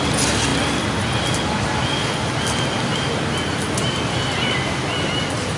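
Outdoor woodland ambience: a steady background hiss with a short, high chirping note repeated about twice a second, and a few faint clicks.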